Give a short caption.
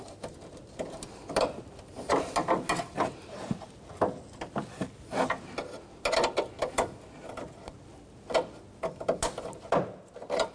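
Irregular clicks, snaps and rattles of plastic as the grille's retaining clips on a Chevrolet Silverado are pried loose and the plastic grille is worked free by hand.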